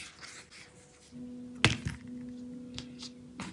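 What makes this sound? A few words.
leather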